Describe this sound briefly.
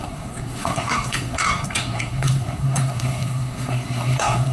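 Close-up chewing and smacking of mouthfuls of bibimbap, with scattered clicks and scrapes of a spoon against a stainless steel mixing bowl and of chopsticks on a ceramic bowl.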